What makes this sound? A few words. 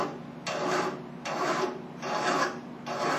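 hand file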